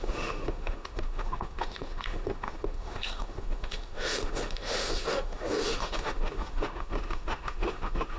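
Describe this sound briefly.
A person eating wide flat noodles with chopsticks, slurping them in and chewing, with many wet mouth clicks.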